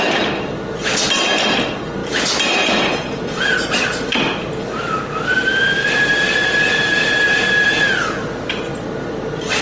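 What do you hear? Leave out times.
Power hammer pounding a red-hot bar of railroad-car spring steel in a rounding die.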